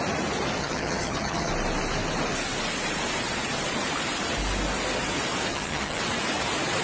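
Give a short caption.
Heavy hailstorm: hail and rain coming down hard on cars and pavement, a dense, steady rushing noise.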